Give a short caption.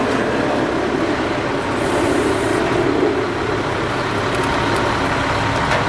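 International 7500 crane truck's diesel engine running steadily, powering the crane's hydraulics while the outriggers are worked.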